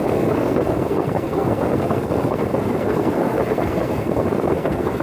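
Wind buffeting the microphone steadily, a low rushing noise with no clear tones.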